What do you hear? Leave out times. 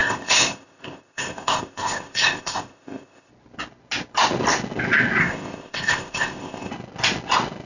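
Cartridges being pressed one by one into a Glock polymer pistol magazine with its plastic factory speed loader.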